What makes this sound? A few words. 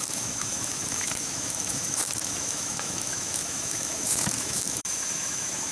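wood fire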